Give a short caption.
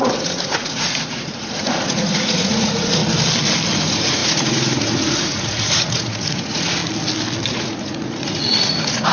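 Steady background noise of a street food stall.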